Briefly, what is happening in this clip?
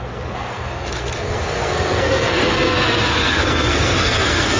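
Passenger train hauled by an electric locomotive running past at speed.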